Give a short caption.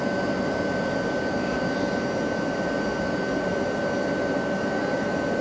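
Steady cabin noise of an Airbus A321-211 taxiing onto the runway, its CFM56 engines running at low taxi power with a steady high whine over a rushing hum.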